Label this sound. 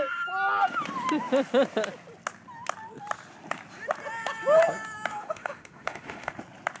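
splash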